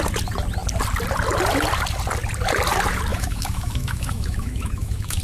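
Shallow pond water trickling and sloshing as hands lift and handle a plastic bottle fish trap, with small clicks and knocks from the bottle and one sharper click near the end.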